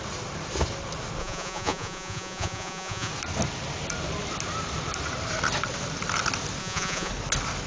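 Kittens scuffling and wrestling on a blanket in a cardboard box: scattered soft taps and scratchy clicks from paws and claws over a steady low hiss.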